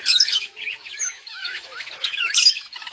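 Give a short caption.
A flock of budgerigars chattering: many short, overlapping chirps and squawks in an irregular, continuous stream.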